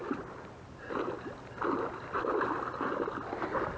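A hooked pike thrashing and splashing at the surface beside an inflatable boat: irregular splashes that come thickest over the last three seconds.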